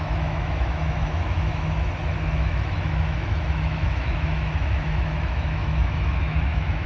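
Steady jet aircraft engine noise with a deep rumble, unchanging throughout.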